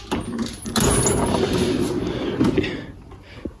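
Drawer of a large steel rolling tool chest pulled open on its metal slides: a sharp clunk about a second in, then a rolling rumble for about two seconds as the loaded drawer of sockets slides out.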